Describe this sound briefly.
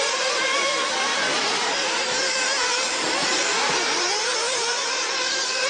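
Several 1/8-scale nitro RC buggy engines running at high revs together, their pitches overlapping and constantly rising and falling as the cars accelerate and back off around the track.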